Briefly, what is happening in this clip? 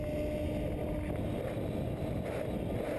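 Skywalker 1900 RC motor glider heard from its onboard camera: a steady electric motor and propeller drone with rushing wind over the airframe.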